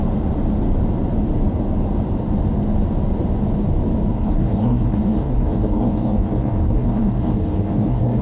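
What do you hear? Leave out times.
Steady low rumble of a car driving along a town road: tyre and engine noise heard from inside the cabin, with no changes or sudden events.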